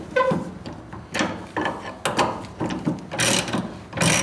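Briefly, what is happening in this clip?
Socket ratchet clicking in short back-strokes as it loosens a rear leaf-spring shackle bolt.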